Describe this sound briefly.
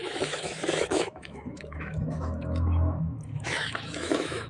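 Close-miked chewing and mouth smacking of rice with dal and potato fry, in irregular bursts with short pauses between mouthfuls.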